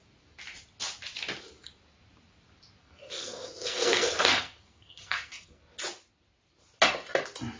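Udon noodles being slurped: one long slurp about three seconds in and a shorter one near the end, with a few short clicks of chopsticks and dishes between.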